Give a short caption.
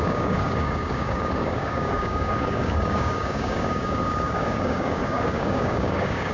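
A motorboat's engine running steadily as the boat moves along, with wind buffeting the microphone. A steady thin whine runs through it.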